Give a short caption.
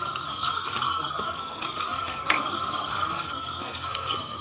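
Harness bells on a team of draft horses jingling continuously as the horses pull a wagon along.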